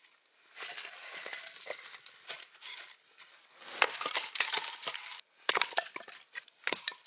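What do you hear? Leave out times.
Snow crunching and a padded winter suit rustling as a person kneels and shifts about, with a reindeer hide being moved and shaken out.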